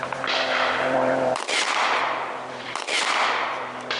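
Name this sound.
pistol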